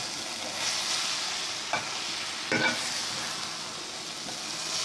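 Grated carrot halwa frying in desi ghee, sizzling steadily as it is stirred, with the stirring utensil clinking against the pan once about two seconds in and twice a little under three seconds in.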